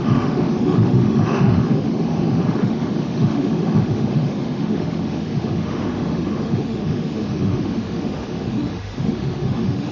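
Low, steady rumble of a moving train carriage, easing off slightly toward the end.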